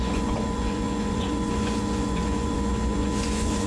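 Close-mouthed chewing of steak and mac and cheese, with a few faint wet mouth clicks and a short smacking hiss near the end, over a steady low hum.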